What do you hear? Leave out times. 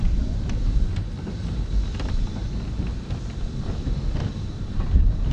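Heritage railway train running on the track: a steady low rumble with irregular sharp clicks of wheels over rail joints, and a faint steady high whine above it.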